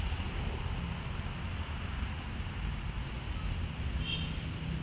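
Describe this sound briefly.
Insects droning at one steady high pitch, with a low steady rumble beneath.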